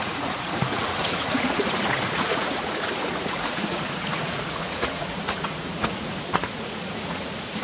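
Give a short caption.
Shallow rocky stream running over stones and small cascades.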